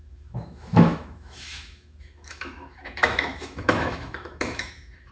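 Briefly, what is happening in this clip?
Hands working clear silicone water tubing inside a wooden RC boat hull: scattered short knocks, rubs and rustles at irregular intervals.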